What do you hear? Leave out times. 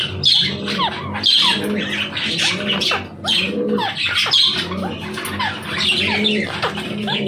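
Aviary birds chirping and squawking in many quick, high calls.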